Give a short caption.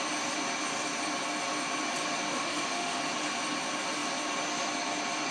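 Angeli AV-TZ vertical rotary coiler running steadily as it winds thin wire into coils: a constant machine noise with several steady tones.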